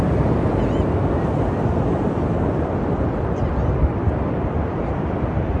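Steady rush of ocean surf on a beach, mixed with a low wind rumble. A bird gives short faint calls about a second in and again near the middle.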